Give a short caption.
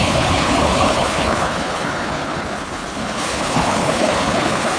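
Small waves breaking and washing up a sandy beach.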